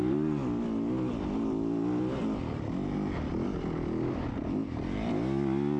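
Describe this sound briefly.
Yamaha YZ450F dirt bike's single-cylinder four-stroke engine being ridden hard, its revs rising and falling over and over as the throttle is worked through the gears.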